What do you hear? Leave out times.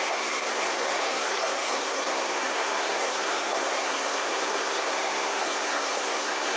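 Steady rush of a shallow mountain stream.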